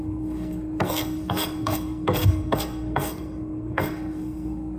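Metal spoon scraping spaghetti squash seeds and pulp across a wooden cutting board: a quick run of short scrapes, then one more about four seconds in.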